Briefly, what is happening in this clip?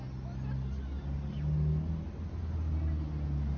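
Road traffic on a busy city street.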